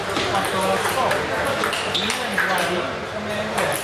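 Table tennis balls clicking sharply and irregularly against bats and tables, from rallies at several tables at once, echoing in a large hall.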